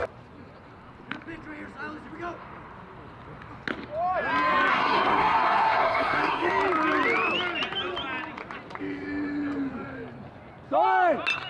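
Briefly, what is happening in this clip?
Players and spectators at a baseball game shouting and cheering in several bursts.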